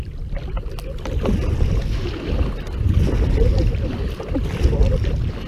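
Water splashing and sloshing as a hooked lingcod of about 20 pounds thrashes at the surface beside a kayak, over a low rumble.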